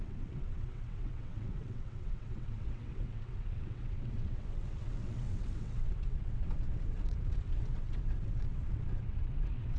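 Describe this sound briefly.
Car driving on wet cobblestones in the rain, heard from inside the cabin.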